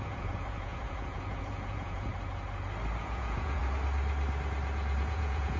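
Fishing boat engine running steadily, a low hum that grows louder about three seconds in.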